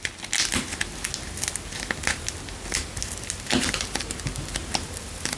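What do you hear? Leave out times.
Thin plastic wrapping crinkling and tearing as it is peeled off blocks of soft clay.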